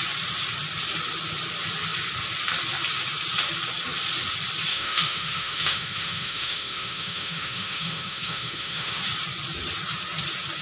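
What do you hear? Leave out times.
Chopped onions sizzling in oil in a kadhai as a silicone spatula stirs them, with a few sharp clicks of the spatula against the pan.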